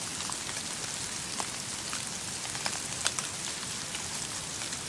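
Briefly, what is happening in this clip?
Falling wet snow.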